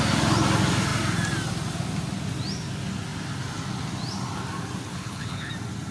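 Outdoor ambience: a low steady rumble that swells about half a second in and then eases, with a few faint, short rising chirps high in pitch scattered through it.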